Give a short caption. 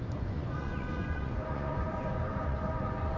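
A passing train.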